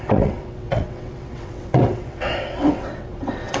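Hand tools being handled on a wooden work board: four separate sharp clicks and knocks, the loudest about a third of a second in and about two seconds in. Yellow-handled wire strippers are laid down on the board and a soldering iron is picked up.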